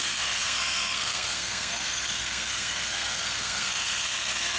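A small electric motor whirring steadily, with an even high hiss.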